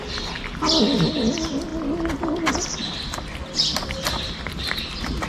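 A cat eating from a plastic tub: a steady run of small wet chewing and licking clicks. About half a second in, a wavering low call lasts around two seconds, and birds chirp in the background.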